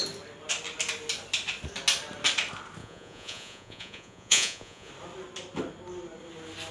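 Light plastic clicks and taps of water-purifier parts being handled and set down, scattered irregularly, with one louder knock about four seconds in.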